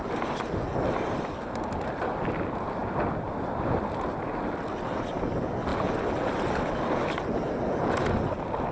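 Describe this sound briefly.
Mountain bike riding fast down a dirt forest trail: wind rushing over the camera microphone and tyres rolling over dirt, with scattered knocks and rattles from the bike over bumps.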